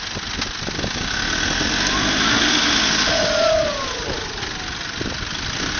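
Nissan Patrol 4x4's engine revving up under load as the truck crawls over a muddy bank, then easing back off, with a whine that rises and falls with the revs.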